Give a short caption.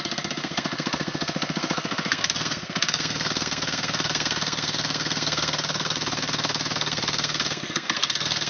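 Small single-cylinder four-stroke engine of a Doodle Bug mini bike running steadily under load as the bike is forced up a small rise from a standstill. Its centrifugal clutch is slipping, which burns the clutch out.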